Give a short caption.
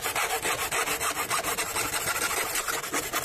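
Hacksaw cutting through a piece of dry coconut shell with quick, even back-and-forth strokes.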